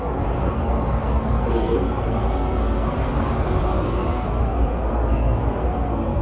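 Steady outdoor city ambience with a low rumble, like distant traffic, and a bird chirping a few times. A short sharp sound comes about two seconds in.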